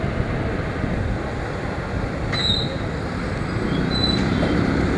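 Steady on-board noise of a motorcycle being ridden: engine running with road and wind noise, heard from the rider's position.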